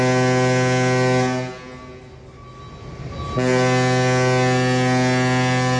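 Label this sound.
ship horn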